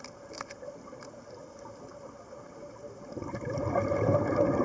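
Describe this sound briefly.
Underwater scuba sound heard through a camera housing.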